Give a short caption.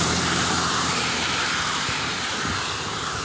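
An engine running with a steady hiss and a low hum, slowly fading.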